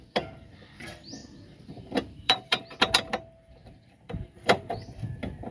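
Irregular metallic clicks and clinks of a hand tool working on the steel lower suspension arm and ball joint of a Suzuki F6A multicab, with a run of several quick clicks about two to three seconds in.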